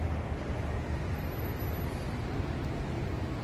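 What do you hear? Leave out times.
Steady outdoor city background noise with a low rumble, like distant road traffic.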